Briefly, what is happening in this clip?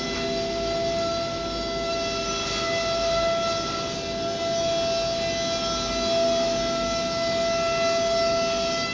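CNC router spindle running with a steady high whine while the gantry head routes a wood panel, a noisy cutting and dust-extraction hiss under the whine.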